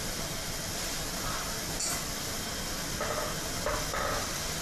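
Pita bread cubes sizzling as they deep-fry in hot oil in a stainless steel pot. A sharp click about two seconds in, then a few light knocks near the end as a mesh skimmer stirs the cubes against the pot.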